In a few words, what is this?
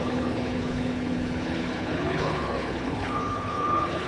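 backup alarm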